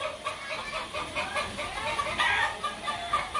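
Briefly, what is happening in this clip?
Roosters crowing repeatedly, about six crows spread over the span.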